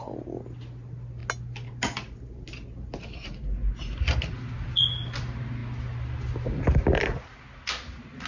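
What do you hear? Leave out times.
A phone being picked up and handled close to the microphone.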